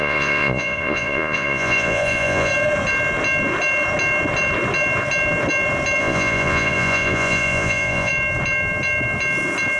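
Diesel freight locomotive's air horn sounding one long, steady blast as the train approaches, several notes held together as a chord. It cuts off abruptly about a second before the end, leaving the rumble of the train and wind.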